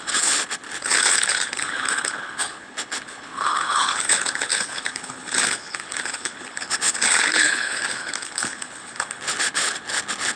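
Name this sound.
handling noise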